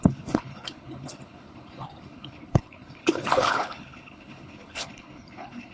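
Pond water splashing and dripping at a reedy edge, with a brief splash about three seconds in. A few small clicks and one sharp click come just before it.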